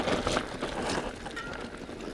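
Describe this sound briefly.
Mountain bike (a Specialized Enduro Elite 29) riding fast down a dry dirt and gravel singletrack: knobby tyres crunching and skittering over loose dirt, with a steady stream of rattles and knocks from the bike over roots and rocks.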